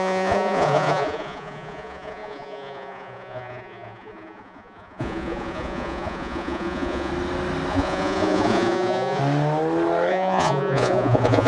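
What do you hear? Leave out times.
Stage 2 tuned Seat Leon Cupra turbocharged four-cylinder engines accelerating hard.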